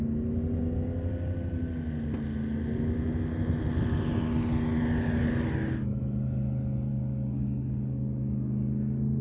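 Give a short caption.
A Just Aircraft Highlander light aircraft's engine and propeller droning in low flight.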